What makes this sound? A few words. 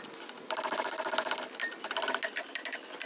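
charcoal briquettes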